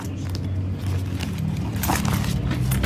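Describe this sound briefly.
Banknotes, paper slips and the clear plastic zip pouches of a cash-stuffing binder being handled: scattered rustles, crinkles and small taps.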